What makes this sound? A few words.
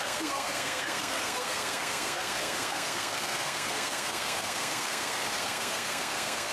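running water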